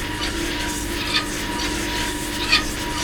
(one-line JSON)
{"title": "Luttons, UK - wind turbine ...", "date": "2017-01-09 08:21:00", "description": "wind turbine ... lavalier mics in a parabolic ...", "latitude": "54.13", "longitude": "-0.55", "altitude": "102", "timezone": "GMT+1"}